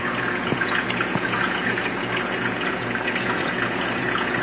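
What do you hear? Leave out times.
Aquarium water trickling and bubbling steadily.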